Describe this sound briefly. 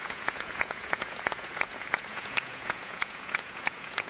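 A concert-hall audience applauding steadily through a curtain call. A close-by clapper's sharp, even claps stand out over the hall's applause.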